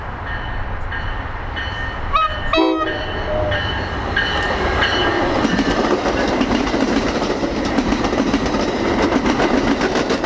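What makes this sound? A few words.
train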